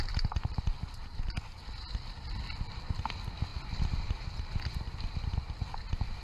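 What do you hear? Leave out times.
Mountain bike running fast down a gravel trail: wind buffets the microphone with an uneven low rumble over the hiss of tyres on gravel, broken by frequent sharp clicks and rattles from the bike over bumps.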